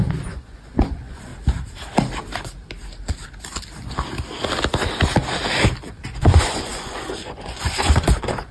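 Paper and card rustling as a price tag and a stiff white card insert are handled, mixed with the soft sound of hands on fleece. A few sharp taps and crinkles stand out, the sharpest about six and a half seconds in.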